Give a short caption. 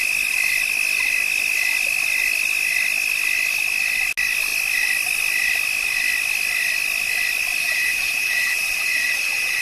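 Night chorus of calling insects and frogs: a steady high trill.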